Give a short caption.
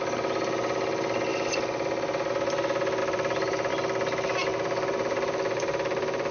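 Elmo ST-180 Super 8 film projector running: a steady mechanical whir with a fast, fine chatter from the film transport, broken by a few sharp clicks.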